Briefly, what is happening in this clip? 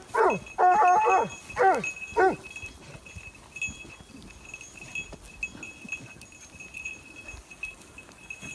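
Dog yelping and whining in repeated short, high calls, some in quick clusters, as it works a scent in the brush.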